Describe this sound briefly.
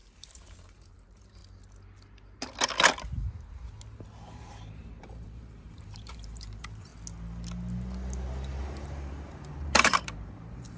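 Water dripping and splashing as die-cast toy cars are lifted out of a plastic tub of water. Several sharp clicks and knocks of the small metal cars being handled stand out above a steady low rumble.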